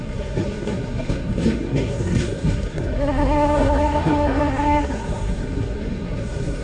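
Train rolling slowly into a station with wheel rumble and a few knocks over the rails. A train horn sounds: a faint short note about one and a half seconds in, then a loud steady blast of about two seconds.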